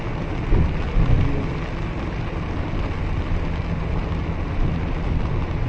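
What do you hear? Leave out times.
Interior of a bus driving in heavy rain: the engine's low hum and steady road noise mixed with rain on the roof and windows. A few heavy thumps come through.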